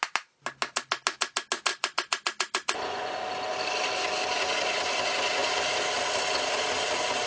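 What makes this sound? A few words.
mallet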